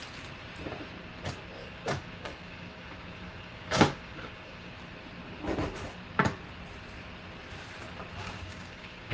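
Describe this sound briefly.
A cardboard mailer box being handled and its lid lifted open: a series of separate knocks, taps and scrapes of cardboard.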